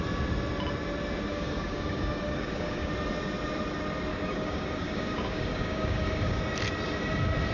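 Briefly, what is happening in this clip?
Electric train in a station, its motors giving a steady whine of several tones that rise slowly in pitch.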